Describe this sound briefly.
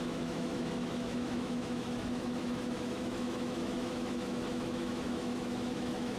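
John Deere S550 combine running with its unloading auger pouring shelled corn into a grain trailer: a steady engine and auger hum with several held tones.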